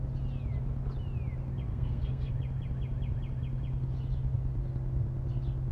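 A small engine idling steadily with a low hum. Over it a songbird calls: two falling whistles, then a fast run of about five notes a second, and a few scattered chirps.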